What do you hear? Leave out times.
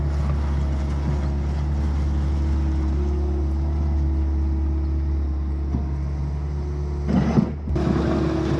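Bobcat compact track loader's diesel engine running steadily as the machine grades loose gravel with its bucket, with a few sharp knocks.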